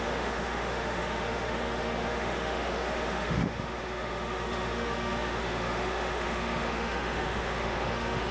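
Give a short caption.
John Deere 710D backhoe's diesel engine running steadily under varying load as the boom and bucket are worked out and back. Late on there is one sharp clunk.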